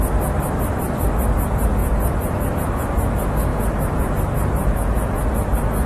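Ambient night soundscape: a steady low rumble with an evenly pulsing, high-pitched chirring like crickets over it, about five pulses a second.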